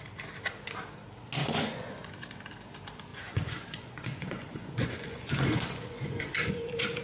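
Screwdriver prying at the seam of a press-fit plastic power bank case: scattered clicks and scrapes of metal tip and plastic, with one sharp click about one and a half seconds in and a cluster of clicks later on.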